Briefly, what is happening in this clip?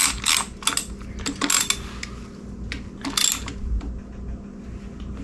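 Hand ratchet wrench clicking as the shifter lever's pinch bolt on a Harley Sportster is tightened.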